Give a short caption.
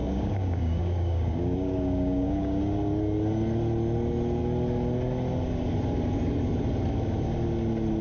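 ATV engine running as the machine is ridden, its pitch rising and falling with the throttle.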